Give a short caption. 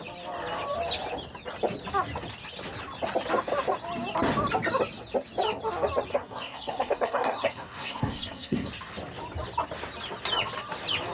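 A small flock of chickens clucking and calling close by, with frequent short clicks and scuffs among the calls.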